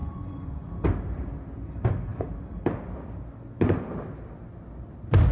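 Aerial firework shells bursting: a string of sharp bangs about a second apart, the loudest two in quick succession near the end.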